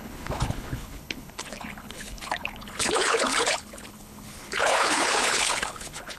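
Lake water splashing at the side of a boat as a walleye is released, in two loud bursts about two and a half and four and a half seconds in, with a short knock near the end.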